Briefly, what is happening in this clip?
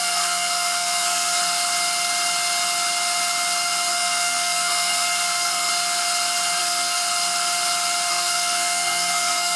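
Atlas Copco ZR 250 two-stage oil-free screw compressor running loaded with a steady multi-tone whine.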